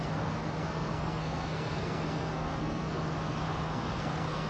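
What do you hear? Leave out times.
Large sawmill machinery running: a loud, steady mechanical din of chain conveyors, roll cases and saws.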